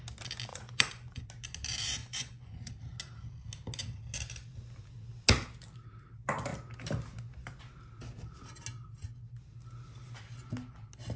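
Glass cutter scoring a sheet of stained glass, a short scratchy hiss about two seconds in, followed by clicks and knocks as the tool and glass are handled on the work table, the loudest a sharp knock about halfway through. A steady low hum runs underneath.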